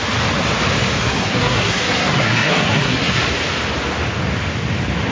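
Ocean surf surging into a narrow rocky surge channel, the water churning and foaming over the rocks in a continuous wash.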